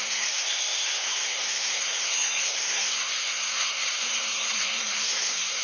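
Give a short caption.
CNC wood router running steadily, its 90-degree V-bit engraving letters into a cedar fence board. There is a steady high whine over the hiss of the cutting.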